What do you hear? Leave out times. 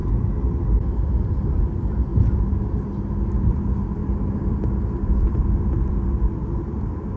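Cabin noise inside a Boeing 737 MAX 9 taxiing: a steady low rumble with uneven bumps, a steady hum and a faint higher whine.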